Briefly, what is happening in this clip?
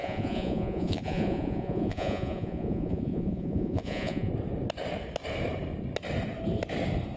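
Shotguns firing along a line of guns at driven pheasants: about a dozen sharp shots at irregular intervals, most of them distant, over a steady rumble of wind on the microphone.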